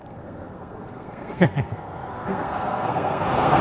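A road vehicle approaching along the highway, its tyre and engine noise swelling steadily and loudest near the end as it passes close by.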